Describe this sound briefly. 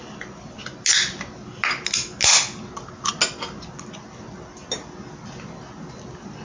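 Aluminium beer can being opened: sharp pops from the pull-tab, each with a short hiss of escaping gas.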